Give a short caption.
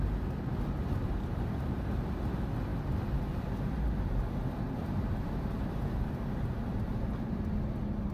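Road vehicle driving.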